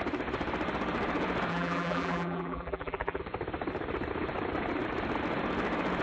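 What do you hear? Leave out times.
Helicopter running steadily.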